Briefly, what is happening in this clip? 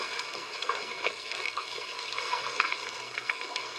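Water rushing and splashing along the hull of a small sailing trimaran, heard close from a camera on the outrigger just above the surface.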